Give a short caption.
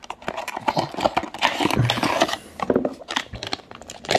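Small cardboard box and plastic packaging of a 1:64 diecast model car being opened and handled.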